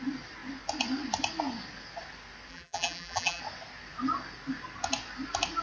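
Computer mouse clicking repeatedly, in quick runs of two or three clicks.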